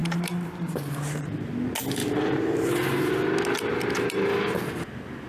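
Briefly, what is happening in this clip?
RTI Priest 2 PCP air rifle firing .25 JSB King pellets: a series of sharp cracks with smaller clicks between them.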